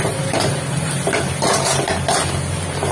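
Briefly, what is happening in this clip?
A steel spoon scraping and clinking against a steel kadhai in irregular strokes as a thick spice paste is stirred and sautéed in oil.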